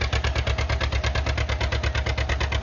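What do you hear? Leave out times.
Two-cylinder John Deere tractor engine working hard under load as it pulls a weight sled, with rapid even firing pulses.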